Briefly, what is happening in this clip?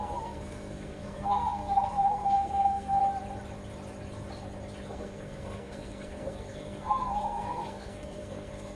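Young Bangkok-type zebra dove (perkutut) cooing.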